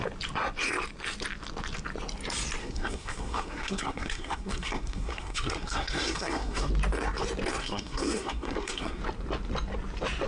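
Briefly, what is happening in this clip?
Close-miked chewing and biting of whole small octopuses in a spicy red sauce.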